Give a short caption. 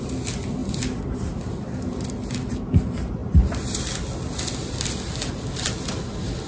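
Hands handling and smoothing cotton T-shirts: soft rustling and brushing of fabric, with a few sharp clicks and light knocks.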